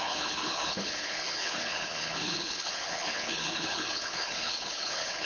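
A power-driven hollow square mortising chisel and bit boring a square mortise in a wooden board. The motor runs steadily while the bit chews through the wood and throws out chips.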